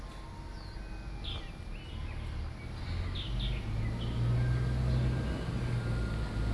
Dacheng Rd., 蘇澳鎮存仁里 - Small village
In the square, in front of the temple, Hot weather, Traffic Sound, Birdsong sound, Small village, Garbage Truck
Yilan County, Taiwan, 28 July 2014